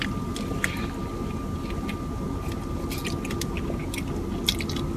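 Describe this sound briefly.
A person chewing a mouthful of pulled-pork barbecue sandwich with pickles, faint, with small scattered wet mouth clicks.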